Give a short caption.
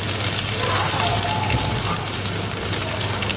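Sliced onions sizzling in hot coconut oil in a large kadai, with a steady fine crackle.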